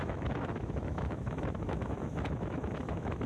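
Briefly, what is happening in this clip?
Heavy wind buffeting the microphone on a small open boat under way, with the boat's running noise underneath as a steady low rumble.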